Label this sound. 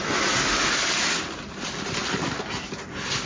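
packaging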